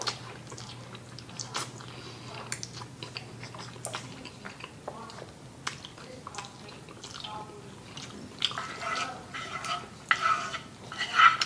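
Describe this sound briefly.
Close-up slurping and chewing of black bean sauce noodles, with wet mouth clicks and smacks.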